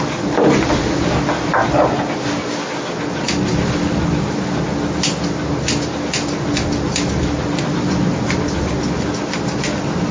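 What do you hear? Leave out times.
Grooming shears snipping a small dog's hair, short runs of quick cuts with pauses between, over a steady low hum.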